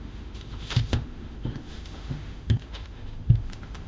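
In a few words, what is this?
paper crinkling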